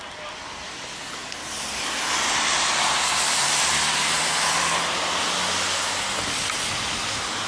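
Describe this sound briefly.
A motor vehicle passing by.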